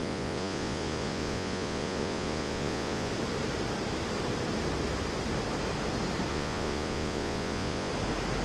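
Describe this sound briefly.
Steady rushing of flowing river water.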